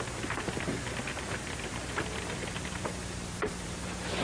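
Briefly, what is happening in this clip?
A few scattered faint knocks and clicks over the steady low hum of an old film soundtrack.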